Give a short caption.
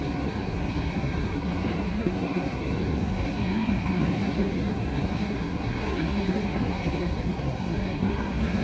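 Freight train's cars rolling past: a steady rumble and clatter of steel wheels on the rails.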